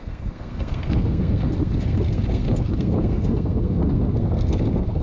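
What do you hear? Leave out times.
Wind buffeting the microphone of a mountain bike's action camera during a fast descent on a dirt trail, with the tyres crunching over dirt and gravel and the bike clattering over bumps.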